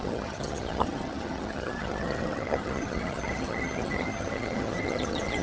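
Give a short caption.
Steady outdoor ambience of a shallow, stony stream running, with low wind rumble. Birds call over it.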